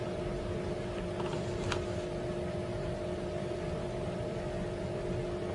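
Heavy diesel trucks' engines running steadily, heard as a faint, even hum under a steady hiss, with one light click about one and a half seconds in.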